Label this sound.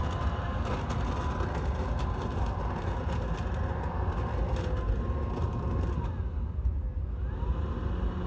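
leaf vacuum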